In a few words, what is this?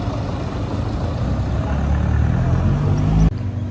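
vehicle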